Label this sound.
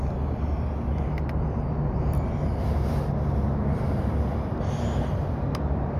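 wind noise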